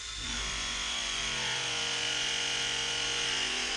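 Ridgid RP 200 battery press tool pressing a copper ProPress fitting on a water line. Its motor runs loud and steady for about four seconds, sagging slightly in pitch as the jaws close under load, then cuts off suddenly at the end of the press cycle.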